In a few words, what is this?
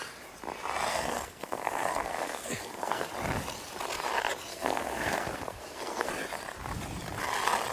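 ice skates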